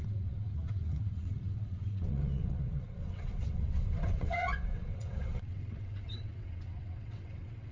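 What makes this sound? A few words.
backhoe engine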